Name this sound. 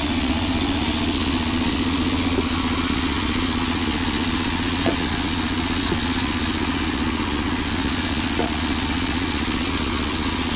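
band saw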